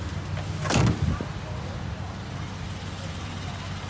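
A single loud thump about a second in, followed at once by a smaller knock, over a steady low rumble.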